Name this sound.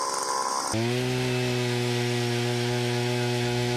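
ice auger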